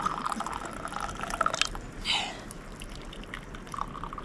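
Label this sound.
pouring tea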